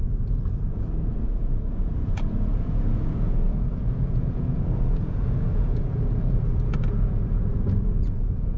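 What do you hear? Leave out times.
A car driving along: the steady rumble of a Ford Focus's 1.0 EcoBoost three-cylinder petrol engine, mixed with tyre and road noise. A few faint clicks come through now and then.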